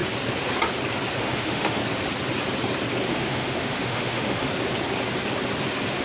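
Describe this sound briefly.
Steady rushing and trickling of a mountain stream.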